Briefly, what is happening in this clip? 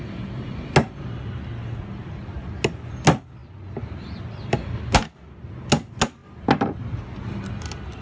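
Hammer blows on a metal chisel held against a bamboo tube, cutting it open along a row of drilled holes. The sharp strikes come irregularly.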